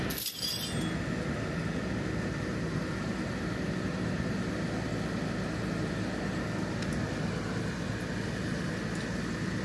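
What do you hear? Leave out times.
Tow truck engine running steadily while it winches a crashed box truck.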